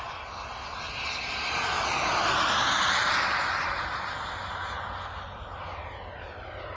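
Pirotti Rebel Classic radio-controlled jet model flying a low pass: its engine noise swells to its loudest about two and a half seconds in, then drops in pitch and fades as the model pulls up into a vertical climb.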